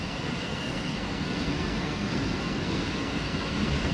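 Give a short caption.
R160 subway train pulling out of a station and accelerating into the tunnel, heard from inside the car: the rumble of wheels on rail grows steadily louder, with a high whine from its AC traction motors.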